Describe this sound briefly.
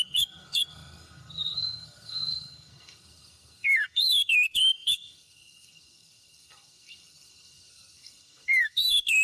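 Oriental magpie-robin singing.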